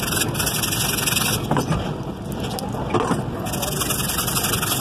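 Toothbrush scrubbing a paste of detergent and baking soda into a grease stain on linen fabric: a fast, scratchy brushing that pauses about one and a half seconds in and resumes after about two seconds, with two short knocks, the louder one about three seconds in.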